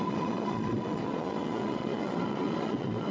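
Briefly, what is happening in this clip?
New York City subway train of R142A/R188 cars pulling into a station and braking to a stop: a steady rumble of steel wheels on rail.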